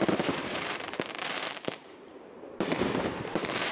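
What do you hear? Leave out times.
Aerial fireworks display: a rapid barrage of pops and bangs from shells and crackling stars. It comes in several dense bouts broken by brief lulls.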